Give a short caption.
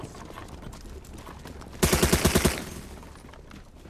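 Bursts of automatic gunfire mixed with single shots over a low rumble.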